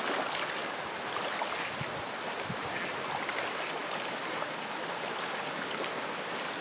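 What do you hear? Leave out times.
Steady, fairly quiet rush of water along a beach shoreline, with a few faint ticks scattered through it.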